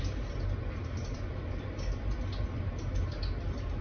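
Cats licking their fur and paws while grooming: faint, irregular wet clicks over a low steady hum.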